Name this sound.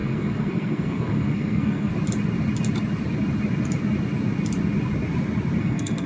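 computer mouse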